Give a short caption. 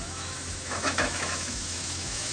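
Sliced onions and green stems sizzling in a frying pan while being stirred with tongs, the tongs clicking against the pan.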